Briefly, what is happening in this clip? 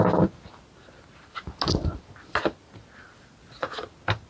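Muse Tarot cards being shuffled by hand: faint, irregular clicks and soft snaps of card edges sliding and striking against each other.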